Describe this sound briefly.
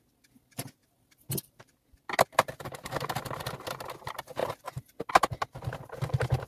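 Hand screwdriver backing screws out of the plastic chassis of a Xiaomi Mi Robot Vacuum 1S, with irregular clicks, scrapes and rattles of the plastic housing being handled.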